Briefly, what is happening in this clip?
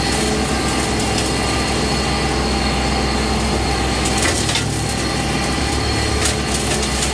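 Kubota compact tractor's diesel engine running steadily while a brush hog cuts through brush, with occasional sharp cracks of sticks and brush snapping.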